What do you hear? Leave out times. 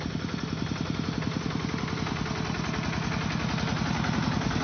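Single-cylinder diesel engine of a two-wheel walking tractor running steadily with a rapid even beat, working under load as it hauls a loaded trailer through mud.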